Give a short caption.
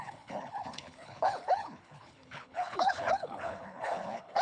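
A dog barking repeatedly.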